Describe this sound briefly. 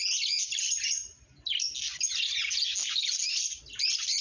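A group of caged budgerigars chattering and chirping, several birds calling over one another without a break.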